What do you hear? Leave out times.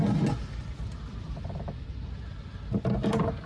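Scattered knocks and clanks of stainless steel box-section tube being handled and set in place, over steady wind noise.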